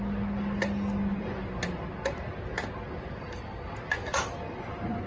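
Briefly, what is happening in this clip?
Scattered light clicks and taps of electrical wire ends being handled and fitted at a ceiling fan's mounting bracket.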